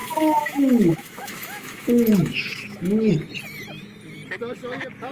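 A voice making a few drawn-out exclamations, some rising and falling in pitch, with a faint hiss between them.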